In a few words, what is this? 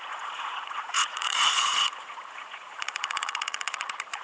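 fishing reel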